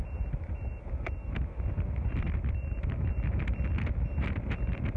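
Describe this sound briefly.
Strong wind buffeting the phone's microphone on an open sailboat deck: a heavy, gusting low rumble with frequent brief crackles.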